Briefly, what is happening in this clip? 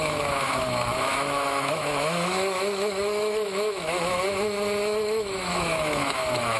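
Yamaha YZ125 dirt bike's 125 cc two-stroke single engine under way.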